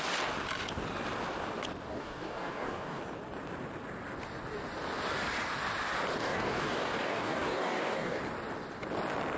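Airflow buffeting the microphone of a pole-held camera on a paraglider in flight: a steady rushing wind noise that swells and eases several times.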